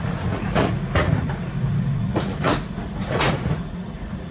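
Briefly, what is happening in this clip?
Kitchen knocks and clatter of utensils and cookware: five or so sharp knocks.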